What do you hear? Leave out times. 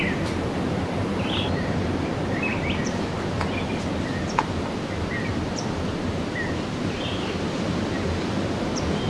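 Birds chirping: scattered short chirps and a few rising whistled notes over steady low outdoor background noise.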